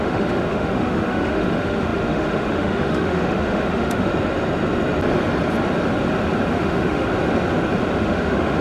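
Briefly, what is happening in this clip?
Diesel engine of a snow plow dump truck running steadily at idle.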